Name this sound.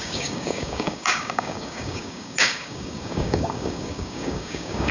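massage rubbing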